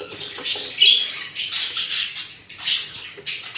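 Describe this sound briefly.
Budgerigars chirping and chattering.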